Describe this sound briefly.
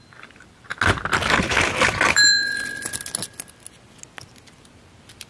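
Small metal object ringing.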